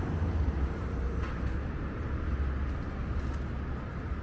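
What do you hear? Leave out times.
City street traffic.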